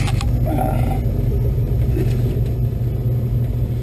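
Steady low rumble in a glider's cockpit as it rolls along a dirt airstrip.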